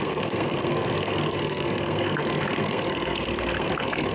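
Water pouring in a steady thin stream into a paper cup of instant noodles, filling it.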